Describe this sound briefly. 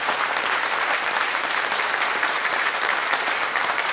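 Audience applauding.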